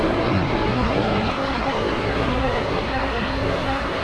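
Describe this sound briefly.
Liebherr 914 wheeled excavator's diesel engine and hydraulics running steadily under load as it digs and swings, with a constant whine over the engine rumble.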